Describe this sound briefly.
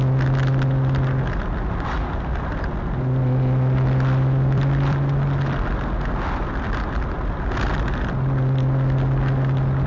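Loud wind rushing over a microphone on the bonnet of a moving car.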